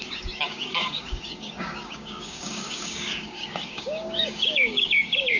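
Goslings peeping, with soft low calls from the adult geese. A quick run of high peeps and curved lower calls comes in the second half, after a couple of faint clicks about half a second in.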